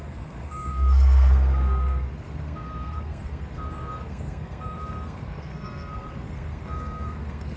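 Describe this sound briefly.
Autocar roll-off garbage truck reversing.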